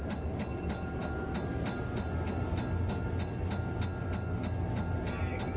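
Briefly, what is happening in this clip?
EMD F3 diesel locomotive's EMD 567 engine running, heard from inside the cab as it rolls slowly.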